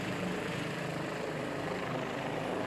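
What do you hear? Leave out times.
Airbus EC145 T2 twin-turbine helicopter flying low overhead: the steady rotor beat mixes with turbine and ducted tail-rotor noise, and the pitch bends as it passes directly above.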